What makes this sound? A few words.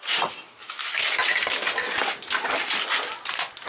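metal clatter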